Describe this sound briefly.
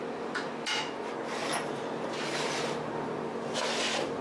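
Thin wooden slats and a flat board handled on a wooden work table: a few light wooden knocks.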